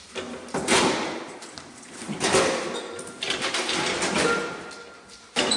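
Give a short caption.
Thuds and rattling as a leather suitcase is set into a plastic toy wagon and the wagon is moved: three loud spells of knocking and scuffing.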